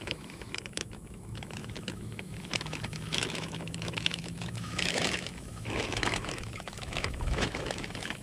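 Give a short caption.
Thin clear plastic fish bag crinkling as it is handled in the water, with grass rustling.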